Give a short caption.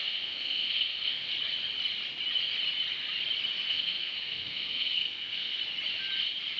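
A large flock of parakeets chattering continuously, many high-pitched calls merging into one unbroken wall of sound.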